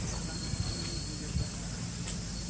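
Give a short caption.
Steady insect chirring outdoors with a thin high tone, over a low rumble.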